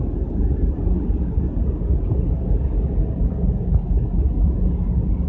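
Low, fluttering rumble of wind on the microphone on a cruise ship's open top deck, over a steady hum from the ship's engines and machinery as it gets under way.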